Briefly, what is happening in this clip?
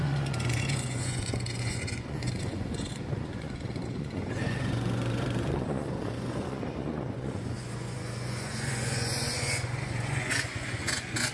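Dirt bike engine running close up while riding, the revs climbing and falling over and over.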